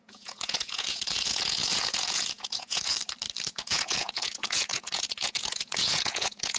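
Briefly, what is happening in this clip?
Trading card pack wrapper (2012-13 Rookie Anthology hockey) being torn open and crinkled by hand.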